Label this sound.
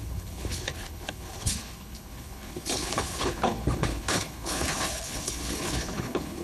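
engine starter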